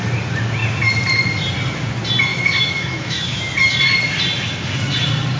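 A string of short, high-pitched animal calls, repeated several times, over a steady low hum.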